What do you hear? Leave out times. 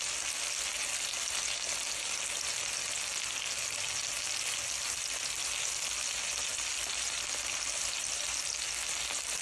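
Seasoned chicken breasts frying in oil in a cast iron skillet: a steady, high sizzling hiss dotted with many small pops and crackles of spitting oil.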